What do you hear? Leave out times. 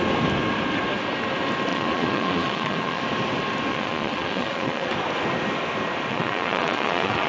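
Strong wind buffeting the microphone over a rough sea and surf.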